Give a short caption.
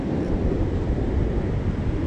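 Steady rush of surf on the beach, with wind buffeting the microphone.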